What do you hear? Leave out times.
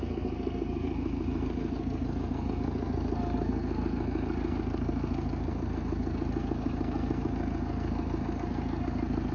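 A backhoe loader's diesel engine idles steadily.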